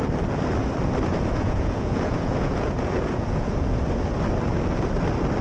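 Wind rushing over the microphone of a motorcycle rider at speed, mixed with engine and road noise, as a steady even roar with no clear engine note.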